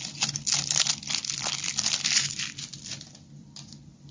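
Thin clear plastic wrap crinkling and tearing as a stack of trading cards is pulled out of it by hand: a dense crackle for about three seconds, then only a few faint rustles.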